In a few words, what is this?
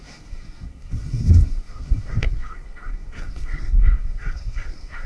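turkey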